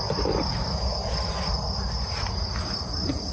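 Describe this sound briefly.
Crickets keeping up a faint, steady high-pitched trill.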